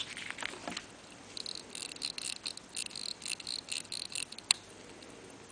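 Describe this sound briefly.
Crown of a pre-1920 Rolex pocket-watch movement being turned.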